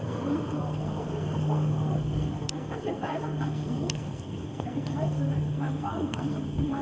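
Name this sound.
footsteps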